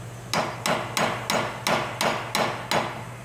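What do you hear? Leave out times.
Hammer blows on the upper control arm of a 2007 Chevy 1500, driving out the arm's rusted-in bushing pivot pin.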